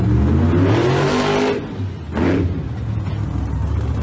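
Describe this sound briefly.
Monster truck engine revving and easing off, its pitch rising and falling.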